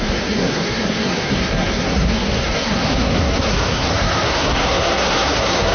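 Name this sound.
waterfall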